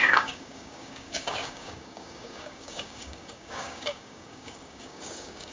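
Hands handling brass pipe fittings and plumber's thread tape: a short falling squeak at the start, then faint scattered clicks and rubbing as the tape is wrapped onto the threads.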